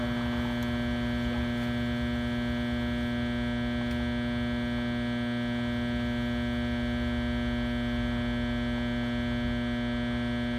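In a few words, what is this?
electrical hum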